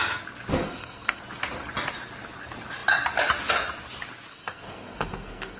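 Steel plates and utensils clinking and clattering in a small eatery, a run of irregular knocks and clinks, some with a brief ring.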